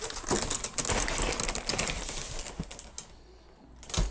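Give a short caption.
Rummaging in a cardboard box: plastic wrapping and cardboard rustling and crinkling with many irregular clicks and knocks as items are shifted and a shrink-wrapped pack of plastic bottles is lifted out.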